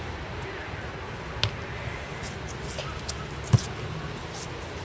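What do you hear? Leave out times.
Football being struck at goal and met by goalkeepers' hands during goalkeeper drills.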